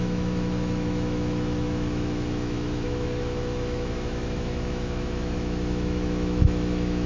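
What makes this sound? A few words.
electrical hum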